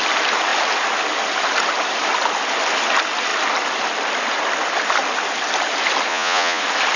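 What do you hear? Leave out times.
Water lapping and splashing gently with steady rain falling: a continuous even hiss broken by small irregular splashes.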